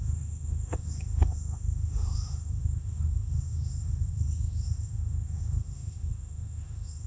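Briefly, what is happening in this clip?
Forest ambience: a steady high-pitched insect drone with scattered short clicks and small chirps, over a constant low rumble on the microphone.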